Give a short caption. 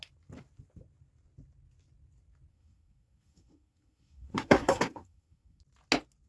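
A rock being struck again and again to break it.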